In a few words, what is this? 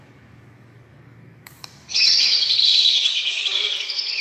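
bird caller speaker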